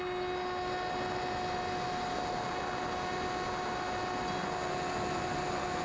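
FPV Penguin radio-controlled plane's electric motor and propeller running at a steady pitch in flight, a constant hum over wind rushing past the onboard camera's microphone.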